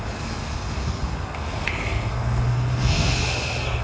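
A person breathing out hard through the nose, close to the microphone, for about the last second, over a steady low hum.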